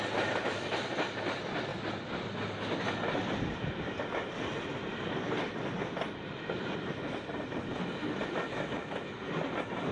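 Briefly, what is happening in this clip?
Container freight train passing close by, its wagons' wheels clattering steadily over the rail joints with a continuous rumble and rattle.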